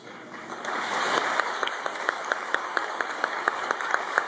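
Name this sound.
applause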